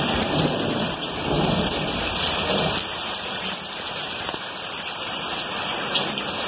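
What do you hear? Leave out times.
Heavy rain falling steadily in a thunderstorm.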